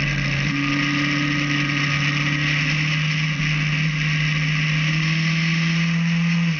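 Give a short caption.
Motorcycle engine under way at a steady cruise.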